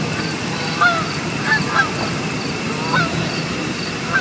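A flock of geese flying over, honking faintly now and then, a handful of separate calls. Insects chirp steadily in an even rhythm behind them.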